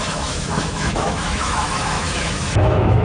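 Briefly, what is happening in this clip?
Water spraying from a hose nozzle onto a wet dog's coat in a dog-wash tub, a steady loud hiss.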